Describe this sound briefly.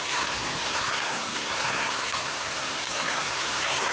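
Water lapping and splashing: a steady rushing noise with many small splashes through it.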